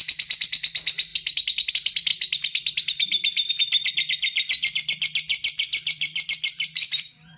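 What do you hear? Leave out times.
Fischer's lovebird singing its long 'ngekek' chatter: a rapid, unbroken string of shrill notes.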